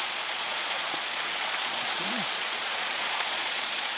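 Chicken strips, bell peppers and onion sizzling steadily on a hot steel griddle.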